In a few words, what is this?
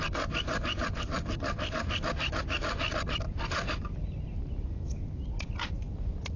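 blade scraping wood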